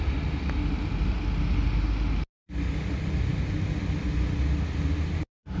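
Steady low rumble of idling vehicle engines with street traffic noise, broken twice by brief total silences.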